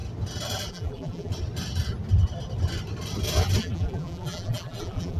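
Moving bus heard from inside the passenger cabin: a steady low engine and road rumble.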